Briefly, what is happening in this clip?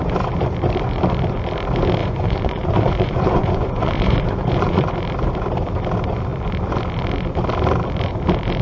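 Vehicle travelling over a dirt and gravel road: steady tyre and road noise with many small crunches and rattles.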